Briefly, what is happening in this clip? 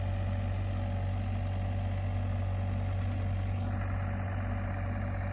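Sany SY35U mini excavator's diesel engine running steadily as the machine travels on its rubber tracks.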